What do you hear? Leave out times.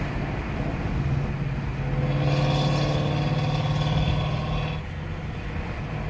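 2018 Ford Mustang GT's 5.0 Coyote V8, a manual with resonators and catalytic converters deleted, accelerating hard, heard from inside a following car.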